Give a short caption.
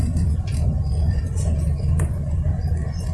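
Steady low rumble of a car's engine and tyres heard from inside the cabin while driving.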